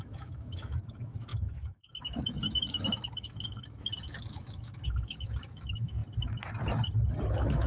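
Low engine and road rumble inside a moving car's cabin, with a thin, steady high tone above it. The sound cuts out briefly about one and a half seconds in, and it grows louder near the end.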